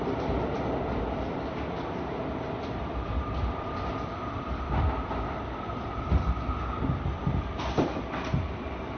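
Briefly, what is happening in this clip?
Bombardier R179 subway car running between stations, heard from inside the car.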